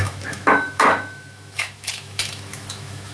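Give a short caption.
Eggs cracked against the rim of a ceramic bowl.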